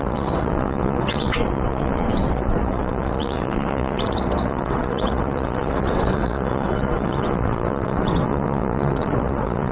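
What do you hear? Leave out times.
Birdsong.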